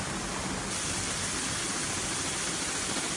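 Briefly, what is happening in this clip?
Steady, even rushing hiss with no distinct beats or tones.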